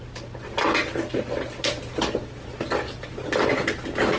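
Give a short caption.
Hard plastic makeup containers and compacts being rummaged through and set down.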